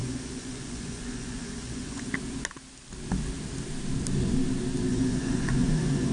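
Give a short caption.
A low, steady rumble with a hum.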